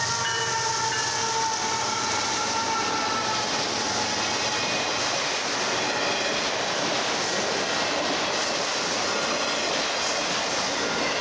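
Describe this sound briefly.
Railroad crossing bell ringing steadily while a Union Pacific freight train approaches.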